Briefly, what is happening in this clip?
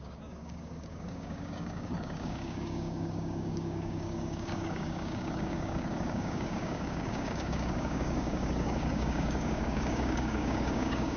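A vehicle engine running steadily with a broad rumble.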